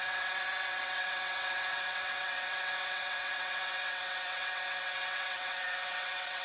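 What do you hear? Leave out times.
Small battery-powered motor and fan of a toy bubble truck whirring steadily with a high whine while it blows bubbles.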